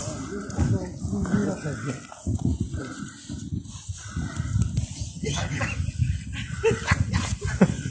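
Boots crunching through deep snow and hay bales scraping and rustling as they are hauled over it, close to the microphone. Short wordless vocal sounds come through here and there, mostly in the second half.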